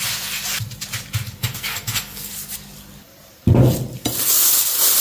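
Gloved hand sweeping flour across a silicone baking mat, a soft rubbing and brushing. After a short drop-out, a sudden loud thump, a plate of plastic-wrapped dough set down on the mat, then a couple of seconds of crinkly plastic-wrap rustling.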